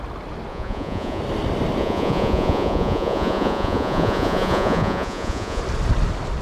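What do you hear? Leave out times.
Small waves washing against shoreline rocks, with wind rumbling on the microphone.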